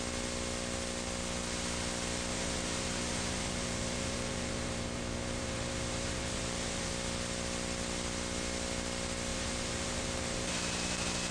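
Steady hiss and hum from a blank stretch of a VHS tape's audio track, with no programme sound. Near the end the hiss grows a little louder and a faint steady high tone comes in.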